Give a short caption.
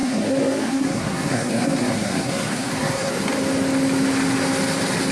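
Rollover car wash spraying water and soap over a car, heard from inside the car's cabin: a steady hiss of spray over a steady low hum.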